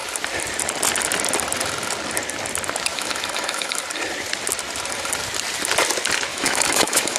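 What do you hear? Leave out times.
Bicycle riding over a rough grassy towpath.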